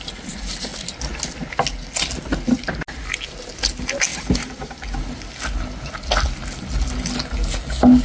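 Knife and carving fork working through a fatty smoked beef short rib on a wooden cutting board: quiet, scattered clicks and soft knocks as the meat is cut and pulled apart, the sharpest one a little after seven and a half seconds in.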